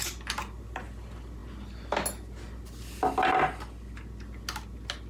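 Small metal and plastic chainsaw parts clicking and knocking as the carburetor area of a Husqvarna 246 is taken apart by hand. A louder short clatter comes about three seconds in as a removed part is set down on the wooden workbench.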